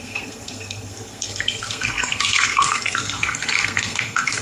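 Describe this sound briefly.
Thick agar agar halwa mixture poured from a pan into a glass baking dish.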